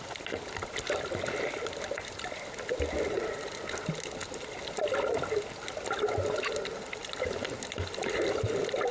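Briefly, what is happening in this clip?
Underwater water sound on a coral reef.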